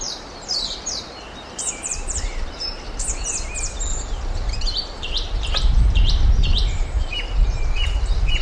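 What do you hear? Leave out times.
Small songbirds chirping and singing.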